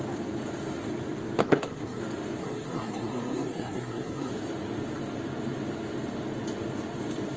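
A steady low whirring hum in the kitchen, with one sharp clank of cookware about one and a half seconds in as the lid comes off a wok of simmering soup.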